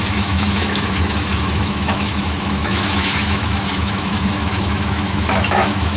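Paneer cubes sizzling as they fry in hot refined vegetable oil in a wok, a steady hiss over a low steady hum, with a couple of faint knocks near the end.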